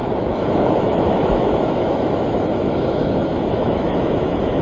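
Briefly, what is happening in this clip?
Ocean surf washing over a rock ledge: a steady rushing wash that swells and eases slightly.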